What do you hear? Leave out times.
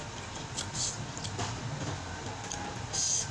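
Close-up eating sounds of a person biting, chewing and sucking meat off goat bones: wet mouth smacks and sharp clicks scattered throughout.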